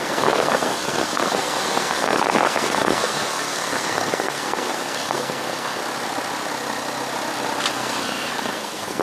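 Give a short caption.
Motorcycle engine running as the bike rides a rough dirt track.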